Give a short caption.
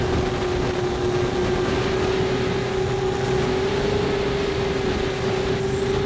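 Brushless motors and 5-inch props of an FPV racing quadcopter (Brotherhobby Returner R5 motors, HQProp 5" props) giving a steady whine in flight, with wind noise.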